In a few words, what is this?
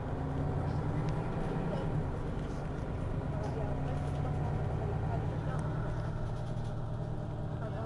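bus engine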